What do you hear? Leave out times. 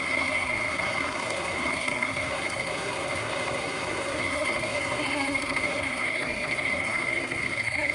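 Vertical milling machine's cutter decking the cast-iron head surface of a 1927 Chevy engine block, running with a steady high-pitched whine over the cutting noise.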